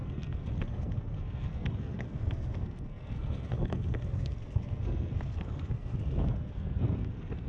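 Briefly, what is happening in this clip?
Wind buffeting a GoPro's microphone on a moving bicycle, a steady heavy rumble, with scattered small clicks and crackles from the tyres rolling over a leaf-strewn gravel trail.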